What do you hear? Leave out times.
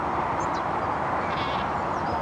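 Steady outdoor noise, most likely distant road traffic.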